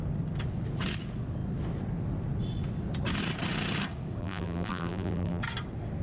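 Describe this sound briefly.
Metal clicks and knocks of a wrench working on the front strut's lower mounting bolts, over a steady low workshop hum.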